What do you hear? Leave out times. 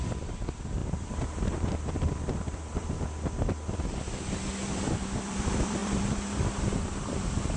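Motorboat engine running steadily under way, with wind buffeting the microphone and water rushing past the hull.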